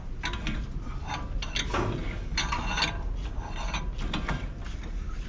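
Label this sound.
wrench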